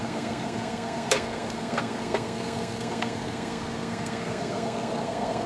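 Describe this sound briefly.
Garlic frying gently in butter in a hot grill pan over a steady hum, with a few light knocks.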